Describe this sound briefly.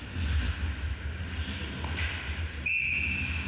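Ice skate blades scraping on the rink ice in several short hisses over a low rumble.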